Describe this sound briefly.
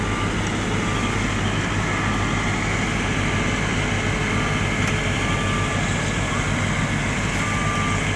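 Diesel engines of an asphalt paver and a dump truck tipping asphalt into its hopper, running steadily.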